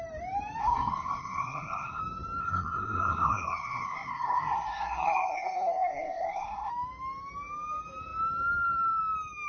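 Police car siren in a slow wail, its pitch rising and falling twice, each full sweep taking about six seconds. A low rumble of engine and street noise runs underneath.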